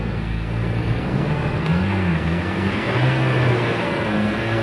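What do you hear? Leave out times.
Loaded pickup truck's engine revving up and down as it pulls through deep, rutted mud.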